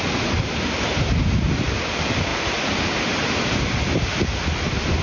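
Hurricane wind and heavy rain: a loud, steady rushing noise, with gusts buffeting the microphone.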